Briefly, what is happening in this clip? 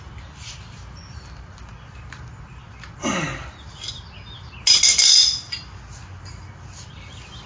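Scattered metallic clicks and clinks of hand tools on metal, at the mower's hydraulic hose fittings.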